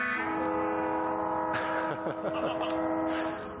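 Several ships' horns in the bay sounding long, overlapping blasts to mark the New Year. One held chord gives way to another about half a second in, then fades near the end.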